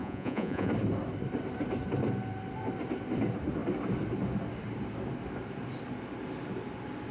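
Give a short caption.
JR West local train running, heard from inside the carriage.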